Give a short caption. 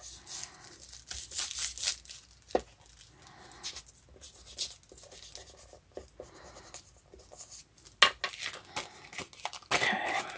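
An ink blending tool rubbed in short, irregular strokes over a paper CD sleeve, the paper rustling and crinkling, with a few small sharp taps.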